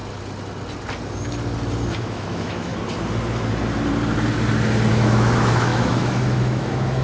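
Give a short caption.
A heavy road vehicle's engine driving past.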